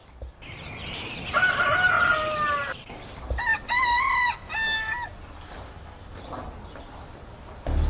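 Rooster crowing twice: first a hoarse crow, then a clearer crow broken into three notes.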